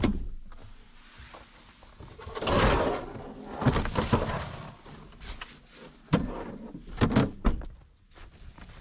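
Pickup truck's rear door latch clicking open, then gear being shifted and a folding table pulled out of the back seat, with rustling, scraping and several sharp knocks.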